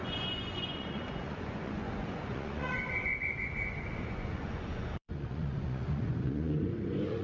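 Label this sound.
traffic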